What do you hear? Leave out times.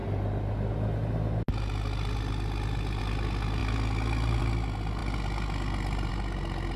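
Diesel engine of a MAN truck-trial truck running and revving as it drives over rough off-road terrain.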